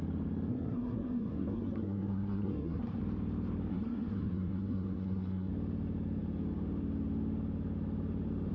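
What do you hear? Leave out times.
Cruiser motorcycle engine running steadily under way, heard from the rider's seat, with small rises and falls in pitch as the throttle changes.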